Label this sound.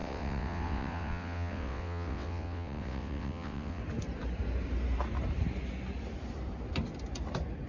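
motor vehicle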